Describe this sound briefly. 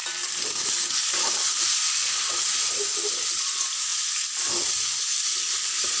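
Pork pieces sizzling as they fry in oil in a metal wok, stirred with a metal ladle that scrapes and clinks against the pan. The sizzling grows gradually quieter.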